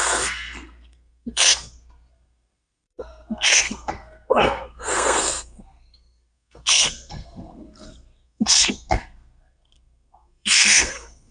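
A man's heavy, forceful breaths through the mouth, about seven short sharp puffs a second or two apart: catching his breath after hard exertion on a set of dumbbell work.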